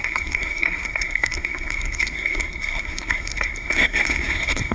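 One person clapping hands steadily, about three claps a second. The clapping stops about a second in, leaving only faint scattered ticks.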